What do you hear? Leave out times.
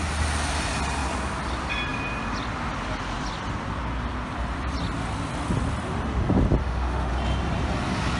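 Istanbul T1 line trams running along a city street: a continuous rail rumble mixed with street noise.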